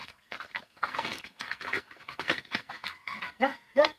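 Cleaver chopping raw chicken on a wooden block: irregular knocks and rustling, with a short pitched call, voice-like or a bark, as the loudest sound near the end.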